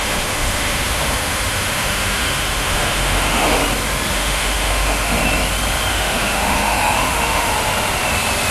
Albert Park
Work Sight Buzz Saw
Auckland, New Zealand